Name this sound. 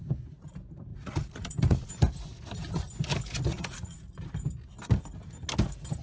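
car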